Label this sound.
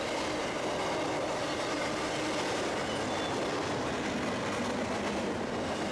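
freight train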